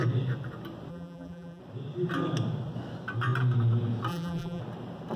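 Scattered light metallic clicks and ticks as locking pliers and a clamped sheet-steel coupon are handled, over a faint low hum.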